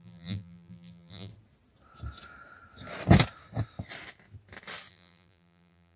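A few short clicks and knocks from hands working the controls in a car cabin, the loudest about three seconds in, over a faint steady hum that stops about one and a half seconds in.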